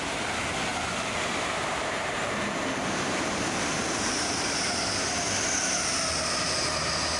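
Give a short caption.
Passenger train passing through the station.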